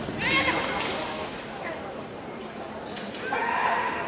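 Raised, shout-like voices echoing in a large gymnasium hall: a knock right at the start, then one loud voice about half a second in and another near the end, over a steady hubbub.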